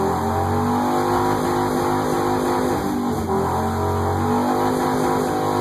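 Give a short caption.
Motorcycle engine revved hard and held at high revs during a burnout, the rear tyre spinning on concrete and smoking.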